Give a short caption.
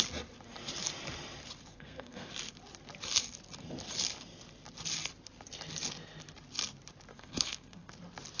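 Tortoise biting and tearing a crisp lettuce leaf, a sharp crunch with each bite.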